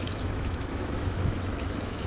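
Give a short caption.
Steady pouring, trickling water with a low hum underneath.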